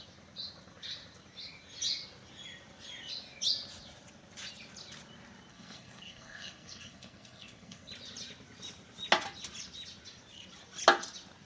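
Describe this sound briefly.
Small birds chirping throughout in short high calls.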